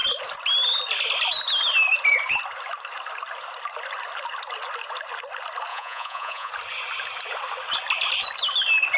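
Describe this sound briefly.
Orange-headed thrush singing in five separate bouts of quick, varied high whistled phrases, over a steady background of running, trickling water.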